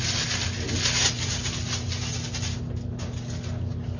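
Packaging rustling and crinkling as a handbag is handled and unwrapped, over a steady low hum.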